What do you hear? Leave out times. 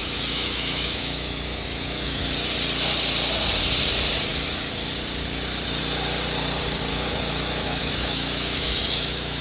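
Pressure washer running steadily, with the hissing high-pressure spray of a 16-inch wheeled undercarriage cleaner.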